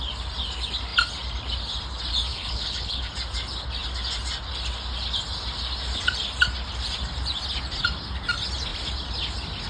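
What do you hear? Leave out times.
Many small birds chirping continuously, with a few louder single chirps standing out.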